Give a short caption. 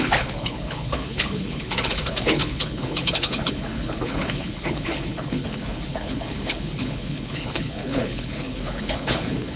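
Kebab meat sizzling on skewers over a charcoal grill, with repeated sharp clacks as the metal skewers are turned and knocked against the grill's edge.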